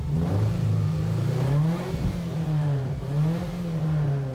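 Subaru Impreza's flat-four engine being revved while parked, the revs climbing and dropping back several times.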